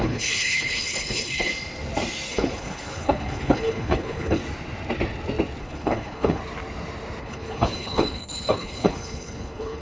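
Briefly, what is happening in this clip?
A DD200 diesel-electric locomotive pulling a train away under power.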